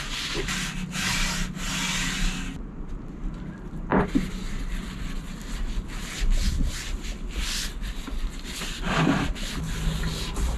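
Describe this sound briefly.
A cloth rubbing oil into a wooden board in repeated swishing strokes.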